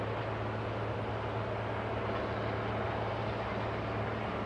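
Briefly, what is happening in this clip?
Farm tractor pulling an implement across a field, its engine running with a steady low drone.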